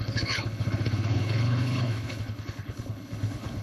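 Motorcycle engine running at low speed with an even, rapid pulse as the bike moves off down a lane. It rises a little, then eases off after about two seconds. A short high call, like a child's voice, comes near the start.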